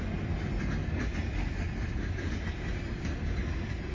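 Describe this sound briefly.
Coal hopper cars of a freight train rolling past: a steady heavy rumble of steel wheels on rail, with scattered clicks as the wheels cross rail joints.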